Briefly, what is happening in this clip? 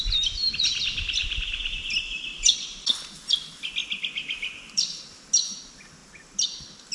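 Birds calling: several rapid, buzzy trills and many short, sharp high chirps repeating throughout, over a faint low rumble of outdoor background noise.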